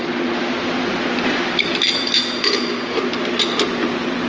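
Sharp metallic clinks with a ringing high tone, a handful in two quick groups from about two seconds in, as the end mill holder is handled in the boring mill spindle. Under them runs the steady hum of the machine.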